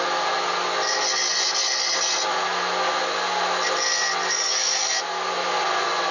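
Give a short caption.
Bench grinder running steadily while a twist drill is pressed to the wheel in five short passes.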